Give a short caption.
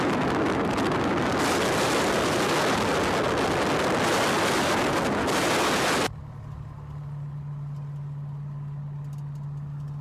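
A car on the move, heard with the microphone held out of the window.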